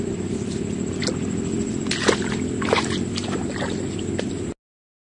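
Wind on the microphone in an open field: a steady low rumble with a few light clicks and rustles and a faint steady high whine. All of it cuts off abruptly about four and a half seconds in.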